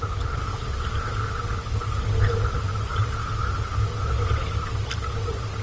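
Sit-on-top fishing kayak being paddled over shallow water: a steady low rumble of wind and water on the hull-mounted microphone, with faint paddle and water ticks and a faint steady hum.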